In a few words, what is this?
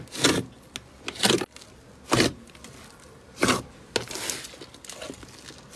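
slime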